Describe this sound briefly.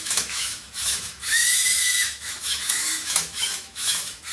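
LEGO Mindstorms EV3 MindCuber solving a Rubik's Cube: its two large and one medium EV3 motors whine in short runs that speed up and slow down, as the flipper arm tips the cube and the turntable turns it. Plastic parts clack and the gears rattle between the runs.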